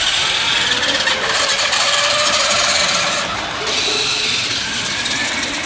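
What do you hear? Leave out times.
Radio-controlled model cars driving around, their motors rising and falling in pitch as they speed up and slow down.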